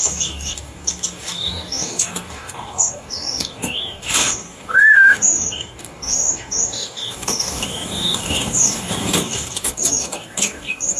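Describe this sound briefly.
A caged jungle flycatcher (sikatan rimba) singing: a long run of short, high chirps and quick sweeping notes. A few louder rustling bursts come and go among them.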